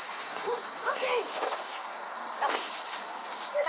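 Steady high-pitched insect chorus, a continuous chirring of crickets, with one sharp click a little past the middle.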